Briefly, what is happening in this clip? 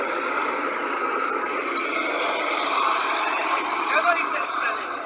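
Street ambience dominated by many voices at once, a steady mixed hubbub of people talking and calling out, with traffic beneath it.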